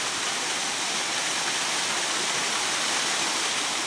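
Small waterfall splashing down a rocky, overgrown slope: a steady rush of falling water that starts to fade near the end.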